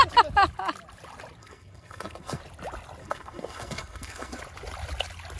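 A small dog wading through a shallow muddy pond, its legs sloshing and splashing the water in irregular little splashes.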